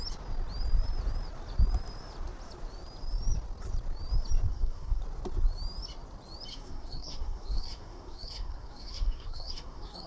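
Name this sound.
hawk chick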